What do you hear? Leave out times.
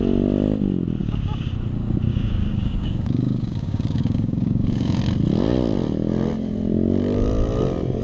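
Single-cylinder supermoto motorcycle engine idling low and choppy.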